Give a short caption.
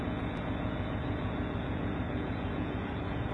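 Minuetto diesel multiple unit's engines running with a steady drone and a faint hum as the train departs.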